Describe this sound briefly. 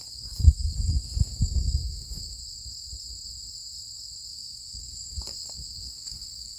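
A steady chorus of insects, trilling at two high pitches without a break.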